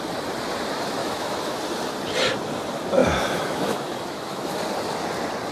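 Ocean surf washing onto the beach, a steady noise of waves with some wind, and a short louder bump about three seconds in.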